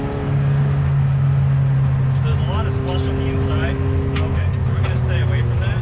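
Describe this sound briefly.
Race car engine heard inside its caged cabin while being driven on the ice. Its pitch climbs under throttle and drops back several times as the driver lifts and shifts.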